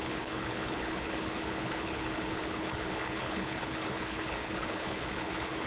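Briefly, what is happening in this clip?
Chicken pieces and onions sizzling in oil in a stainless steel frying pan: a steady hiss with scattered small pops, over a constant low hum.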